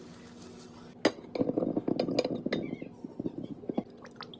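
A wooden spoon knocking and scraping against a ceramic baking dish, then cherry tomatoes dropping into the dish with light clinks and taps.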